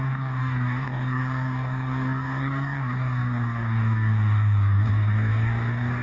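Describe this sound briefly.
Supermoto pit bike's small single-cylinder four-stroke engine under race load, heard onboard.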